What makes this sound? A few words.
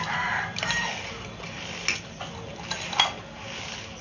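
spoon and bowl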